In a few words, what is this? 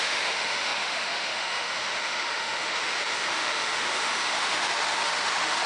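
truck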